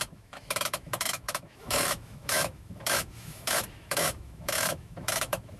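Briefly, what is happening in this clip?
Elevator trim wheel of a 1957 Cessna 182A being rolled by hand, which moves the whole horizontal stabiliser. Each stroke gives a short rasping whir.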